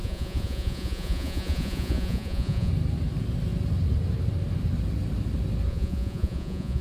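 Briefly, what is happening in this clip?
Coach bus engine and road rumble heard from inside the cabin while the bus rolls slowly along a broken road.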